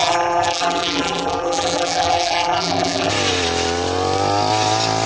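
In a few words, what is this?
brush cutter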